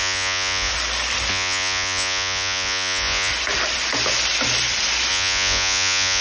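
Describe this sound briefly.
Shrimp and scallops sizzling steadily in a hot pan, with a few sharp clicks as a spatula stirs them and knocks against the pan.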